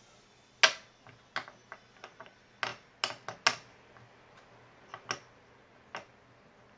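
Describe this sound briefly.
Irregular sharp clicks and knocks of a small stack of round wooden discs being handled, set down and shifted on a desktop.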